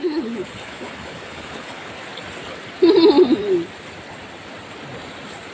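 Swollen stream rushing steadily over rapids, with two short, low warbling calls, the louder one about two and a half seconds in.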